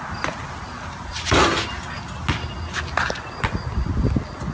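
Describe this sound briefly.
Basketball bouncing on a concrete driveway: several separate, irregular thuds. A faint high chirp repeats evenly in the background.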